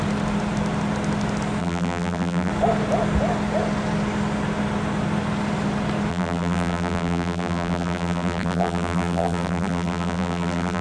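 A bird cooing in soft hoots, singly or in a short run of four notes about three seconds in, over a steady low hum.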